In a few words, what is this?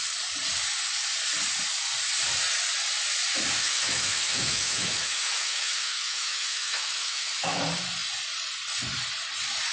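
frying food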